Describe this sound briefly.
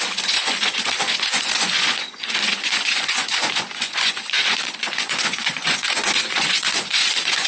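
Vinyl wrap film crackling and crinkling as it is pulled and stretched over a car door.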